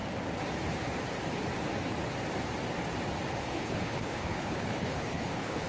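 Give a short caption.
Water pouring over a small weir and rushing downstream in a fast current: a loud, steady, even rush with no changes.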